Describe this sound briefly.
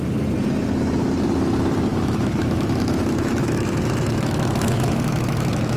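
Motorcycle engines running as bikes pass along the street.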